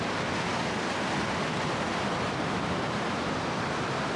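Surf breaking on a beach, heard as a steady, even rush of noise with no separate events.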